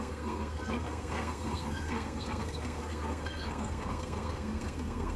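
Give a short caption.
Komatsu D61PX crawler bulldozer's diesel engine running steadily, with irregular clanks from its steel tracks as it crawls over loose dirt.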